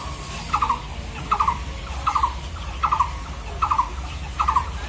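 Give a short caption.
A repeated animal call.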